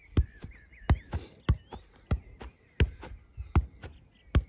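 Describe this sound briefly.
A football being juggled with the feet.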